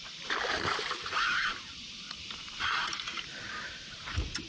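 A few short splashes of water: a hooked bass thrashing at the surface as it is reeled in to the boat.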